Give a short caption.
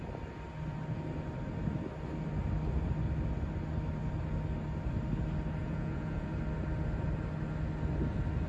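Workboat's engine and hydraulic deck crane running with a steady low hum while the crane lowers a life-raft canister.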